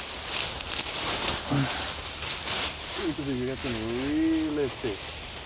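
Leafy climbing vines rustling and tearing as they are pulled by hand out of dense bushes, in irregular crackly bursts. A faint voice is heard briefly in the middle.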